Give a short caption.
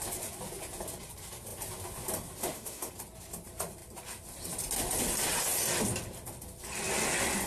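Racing pigeons cooing in the loft.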